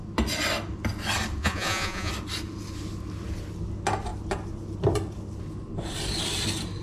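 Chef's knife scraping chopped parsley across a bamboo cutting board in several rasping strokes, then two sharp knocks and a brief hiss.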